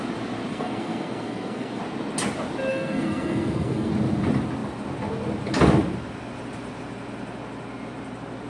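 Seibu 2000 series train standing at a platform while its sliding passenger doors work. A click comes first, then a rumble, then the doors strike their stops with a loud thud and a burst of air about five and a half seconds in. A steady low hum follows.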